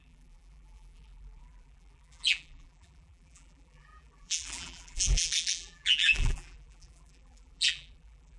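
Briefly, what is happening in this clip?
Pet budgerigars calling: scattered short chirps and squawks.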